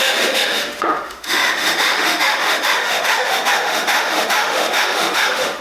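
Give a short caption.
Hand saw cutting through a wooden board in fast, even strokes.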